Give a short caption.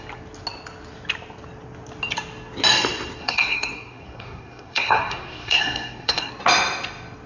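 Metal spoons and forks clinking and scraping against ceramic plates and bowls during a meal, in irregular sharp clinks with short rings.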